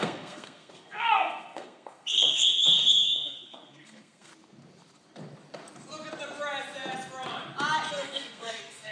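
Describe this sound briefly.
Actors running and thudding on a stage.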